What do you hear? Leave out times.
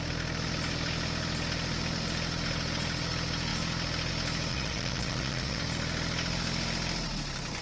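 Tractor engine running steadily.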